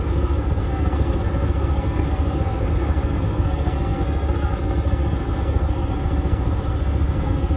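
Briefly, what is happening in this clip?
Heavy diesel engine idling steadily, a constant low drone with no change in revs.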